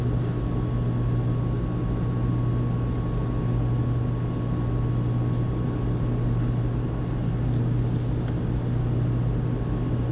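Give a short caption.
Steady low hum of running industrial machinery with a faint thin whine above it and a few light ticks.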